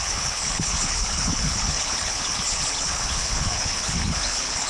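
Steady high-pitched drone of insects in the trees, with an uneven low rumble underneath.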